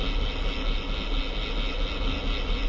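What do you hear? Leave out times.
Steady wind rushing and buffeting over a camera microphone on a road bike ridden at speed.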